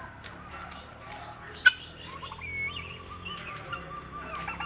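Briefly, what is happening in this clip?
Domestic turkey gobbling.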